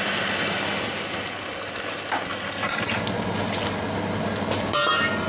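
Tomato sauce with rolled beef braciole cooking in a stainless steel pot, a steady sizzle and bubble. About four and a half seconds in, a metal pot lid clanks down onto the pot with a short ring.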